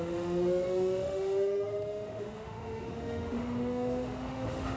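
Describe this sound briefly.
Kintetsu 3200 series train's Mitsubishi GTO VVVF inverter whining as the train accelerates.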